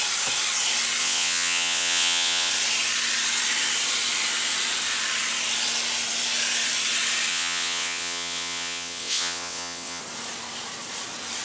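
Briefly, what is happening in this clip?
Water spraying hard from a hose wand onto a utility vehicle's radiator and front end, rinsing out coil cleaner and mud.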